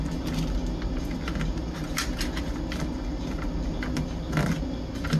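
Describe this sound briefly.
Wrapping paper rustling and crinkling as it is folded and pressed onto a cardboard box, with small scattered taps and clicks from hands and paper against the cardboard.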